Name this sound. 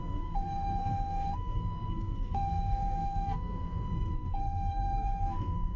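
ambulance siren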